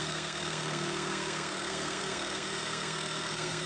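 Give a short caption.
Black+Decker jigsaw cutting through a 3/4-inch-thick bulkhead.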